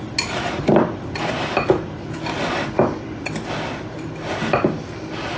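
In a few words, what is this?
whisk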